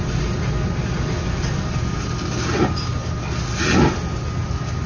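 Steady low rumble of a yakiniku restaurant's extraction and ventilation, with two short clatters of utensils about halfway through and again about a second later, the second louder.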